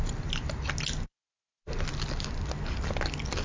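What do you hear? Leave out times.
Close-miked biting and chewing of a shawarma wrap, with many small sharp crunches and wet mouth clicks over a steady low hum.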